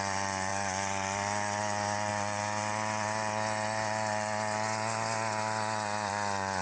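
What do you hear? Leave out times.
Small petrol engine of a mini weeder (rotary tiller) running at high speed under load while its tines churn dry soil.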